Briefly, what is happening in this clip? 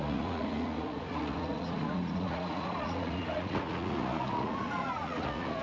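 Engines of several banger-racing vans, Ford Transits among them, running and revving as they race past, their pitches rising and falling throughout.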